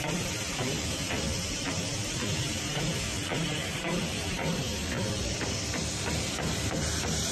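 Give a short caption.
Vintage stroke belt sander's abrasive belt running against a wooden chopping board under a spring-loaded pressure pad: a loud steady hiss with regular sharp ticks.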